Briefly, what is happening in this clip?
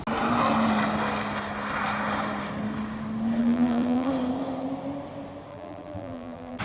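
Car engines passing one after another, their pitch rising and falling as the cars slow for the corner and accelerate away.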